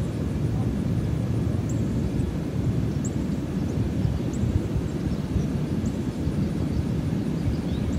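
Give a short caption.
Outdoor ambience.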